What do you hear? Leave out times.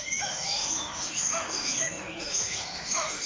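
Many caged lovebirds singing at once: a dense, continuous chatter of high, rapid chirps and trills.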